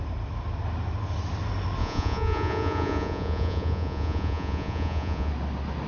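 Indian Railways express train passing at high speed with a steady heavy rumble. A single horn blast comes about two seconds in and lasts about a second.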